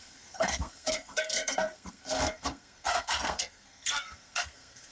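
Metal slotted spoon scraping and clinking against an aluminium pot while wet moong dal is stirred, in a series of separate strokes.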